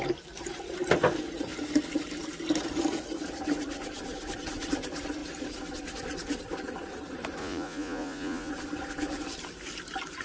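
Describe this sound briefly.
Kitchen faucet running into a sink while hands are washed under the stream, with small splashes and rubbing.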